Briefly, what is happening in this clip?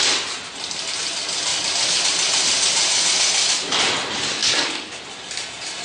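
Automatic chain-link fence machine running in a repeating cycle.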